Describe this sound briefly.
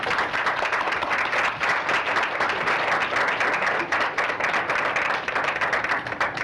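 Audience applauding, many hands clapping together.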